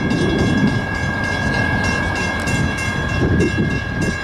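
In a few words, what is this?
train horn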